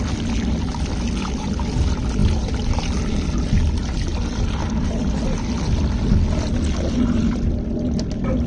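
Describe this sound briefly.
Water pouring from a hose into a plastic tub of water while hands splash and turn long white radishes (mooli) to wash them.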